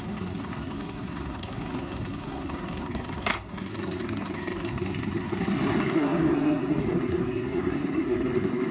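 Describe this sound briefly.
Mercury 150 four-stroke outboard idling on flush muffs during a test run after an impeller change.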